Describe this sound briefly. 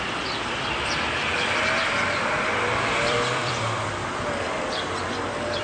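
Outdoor street ambience: a steady background hum with many short, high bird chirps.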